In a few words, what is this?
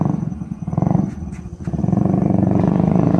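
cat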